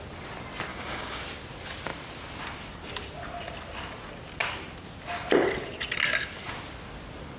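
Sharp clicks and knocks from hands handling the engine's ignition coils: one click about four and a half seconds in, a louder one about a second later, then a short cluster of smaller clicks.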